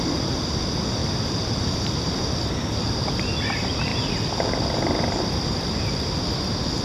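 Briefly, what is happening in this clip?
Insects calling in a steady, unbroken high-pitched drone.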